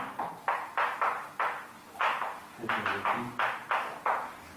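Chalk writing on a blackboard: a run of short, sharp taps and strokes, about three a second and unevenly spaced, as an equation is written out.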